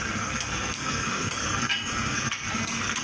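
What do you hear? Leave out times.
An engine running steadily, with scattered short metallic clicks and knocks over it.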